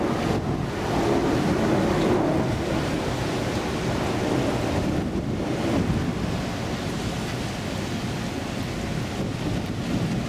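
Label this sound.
wind noise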